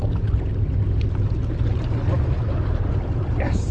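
Steady low rumble of wind buffeting the microphone, over water washing against the rocks at the shoreline. A brief brushing rustle near the end as the camera rubs against clothing.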